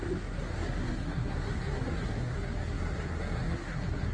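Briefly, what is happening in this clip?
Bass boat's outboard motor running steadily while the boat moves along, with wind on the microphone and water rushing past the hull.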